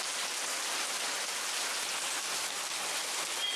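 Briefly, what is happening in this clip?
Heavy rain pouring steadily on leafy trees, a dense even hiss of falling water.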